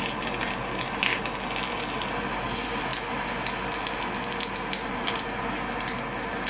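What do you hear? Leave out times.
Handheld kitchen blowtorch hissing steadily as its blue flame sears raw monkfish pieces, with the fish crackling in short sharp snaps all through.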